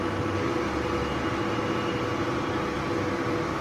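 Hot oil sizzling steadily as two puris deep-fry in a kadhai, with a faint steady hum under it.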